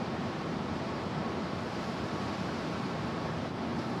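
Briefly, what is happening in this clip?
Steady rush of wind and churned water beside a large car ferry's hull as it pulls away from the quay, under a faint steady hum from the ship's machinery.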